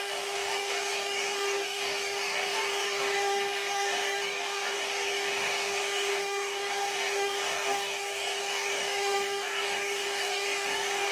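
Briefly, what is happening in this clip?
CNC router spindle running steadily while its small carving bit cuts a relief pattern into a wooden panel. It holds one steady tone over the hiss of the cut, with small swells in loudness as the bit moves through the wood.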